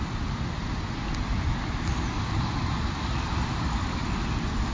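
Wind buffeting the microphone in a steady, fluttering low rumble, with a continuous rushing hiss over it.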